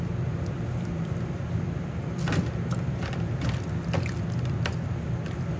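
Steady low mechanical hum of kitchen equipment, with a few short clicks and knocks as raw chicken pieces are handled and skewered over a stainless steel pan.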